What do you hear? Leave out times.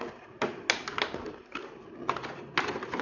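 Stiff clear plastic blister packaging crackling and clicking irregularly as a headset is worked out of it by hand.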